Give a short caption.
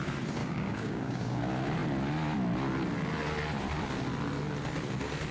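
Several motocross dirt bikes racing past close by, their engines revving up and down.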